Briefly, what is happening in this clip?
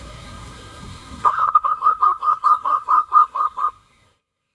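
Zebra dove (perkutut) singing loudly.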